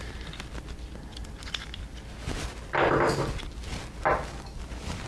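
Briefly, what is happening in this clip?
Metal parts of a lathe chuck being handled as its jaws are unscrewed and taken off: faint scattered clicks.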